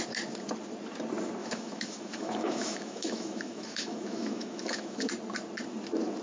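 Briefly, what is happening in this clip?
Irregular small clicks and taps from a three-pin mains plug top being opened by hand with a small screwdriver, its plastic cover and parts knocking on a wooden workbench.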